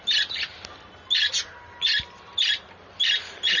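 Young budgerigar held in the hand, squawking: about five short, harsh calls, roughly half a second to a second apart.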